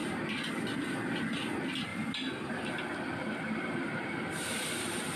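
Gas wok burner running steadily under a metal spatula scraping and clanking against the wok as crabs are stir-fried; the clanks stop about two and a half seconds in. A high hiss comes in suddenly near the end.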